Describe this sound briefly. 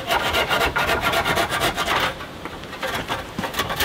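Hand saw cutting wooden dowel pegs flush with a log frame, in quick back-and-forth strokes.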